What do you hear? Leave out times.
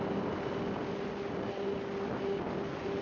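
RC airplane's motor and propeller heard from an onboard camera, running at a steady pitch.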